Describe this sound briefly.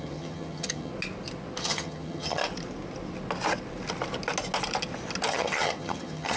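Scattered small plastic clicks as a motor wire plug is handled and pushed into its socket on an RC tank's control board.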